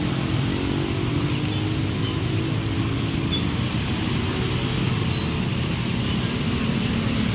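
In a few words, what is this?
level crossing alarm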